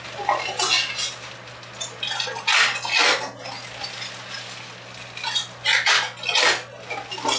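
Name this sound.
card pack wrapper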